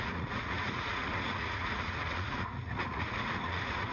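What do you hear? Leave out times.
Freefall wind rushing over a skydiver's body-worn camera, a loud steady rush of air.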